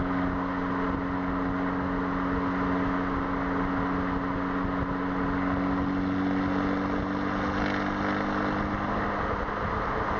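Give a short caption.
Fiat Abarth 595's 1.4-litre turbocharged four-cylinder at a steady motorway cruise, its exhaust note a constant drone that creeps slightly higher in pitch, mixed with wind noise on the number-plate-mounted microphone.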